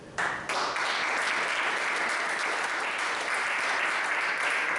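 Audience applause for a finished poem, breaking out suddenly less than half a second in and continuing steadily as dense, close-packed clapping.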